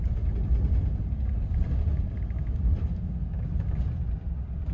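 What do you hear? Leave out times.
A London double-decker bus in motion, heard from inside on the upper deck: a steady low engine and road rumble with frequent small clicks and rattles.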